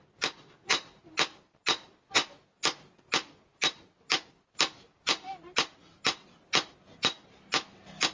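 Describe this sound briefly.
Hand hammer forging a steel rebar knife blade on a steel post anvil.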